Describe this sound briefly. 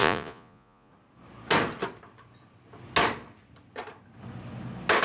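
Sledgehammer blows smashing a broken Keurig coffee maker on asphalt.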